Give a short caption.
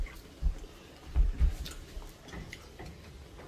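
Mealtime eating sounds: a metal fork clicking and scraping against a plastic bowl in scattered sharp taps.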